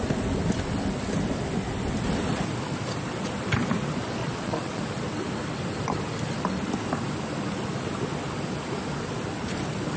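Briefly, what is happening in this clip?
Steady rushing noise like running water, with several sharp clicks and knocks at irregular intervals.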